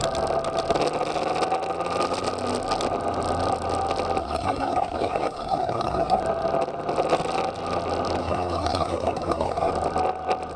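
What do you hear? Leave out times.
Yamaha XJ6's inline-four engine heard from the bike at speed.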